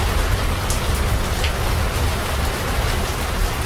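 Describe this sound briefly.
Steady rain.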